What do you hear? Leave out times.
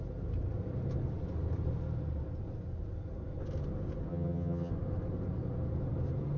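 MAN Lion's Coach running under way, its diesel engine and drivetrain giving a steady low rumble that grows gradually louder.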